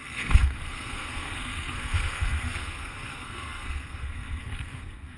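Wind rushing over a helmet camera's microphone while a mountain bike rattles down a rough dirt trail at speed, with a hard thump about half a second in.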